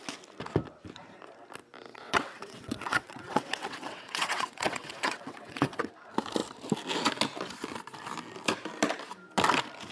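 A hockey card hobby box being torn open by hand: irregular crinkling and crackling of plastic wrap and cardboard tearing, with foil card packs rustling as they are pulled out and stacked.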